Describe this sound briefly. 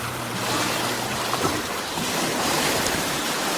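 Sea water rushing and splashing along the hull of a sailboat under way, a steady noise of the bow wave and passing sea.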